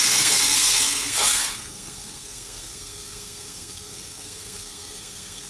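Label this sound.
drill rig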